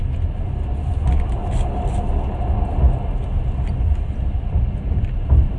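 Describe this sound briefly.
Passenger train running at speed, heard from inside the carriage.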